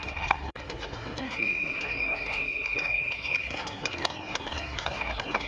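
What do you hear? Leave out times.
Hooves of many horses walking on a paved street, a dense, overlapping clip-clop.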